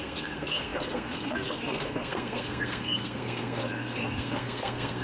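Small bird chirping over and over in short, slightly rising chirps, with scattered sharp clicks and a faint low hum.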